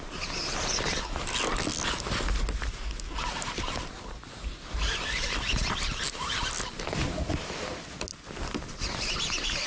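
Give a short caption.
Close handling noise from an angler working a baitcasting reel: rustling with repeated clicks and knocks, and low rumbles at times.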